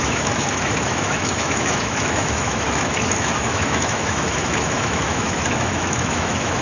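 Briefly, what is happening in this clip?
Steady rain falling on wet pavement and grass, an even hiss with no change.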